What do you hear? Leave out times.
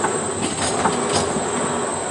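Amusement-park ride car running along a narrow rail track: a steady hum with scattered sharp clicks and knocks from the wheels on the rails.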